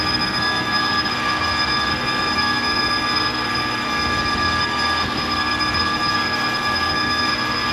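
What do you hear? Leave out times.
Piper Cherokee's engine and propeller running steadily in flight, heard from inside the cabin, a constant noise with several steady high tones over it.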